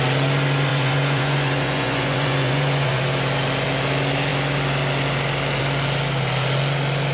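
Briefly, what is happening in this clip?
Vintage tractor engine labouring under the load of a tractor-pulling weight transfer sledge. Its note drops and picks up again several times.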